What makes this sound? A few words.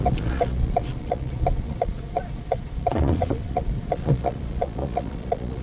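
turn signal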